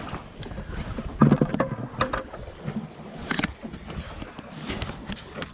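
Small waves lapping and splashing against the rocks of a jetty, with scattered clicks and knocks from handling a fishing rod and spinning reel. A louder knock comes about a second in and another about three seconds in.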